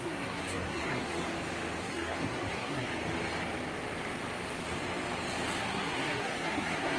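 Police helicopter flying low overhead: a steady rotor and engine noise.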